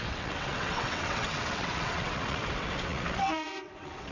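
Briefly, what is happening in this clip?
Twin ALCo WDG-3A diesel locomotives hauling a passenger train past at speed.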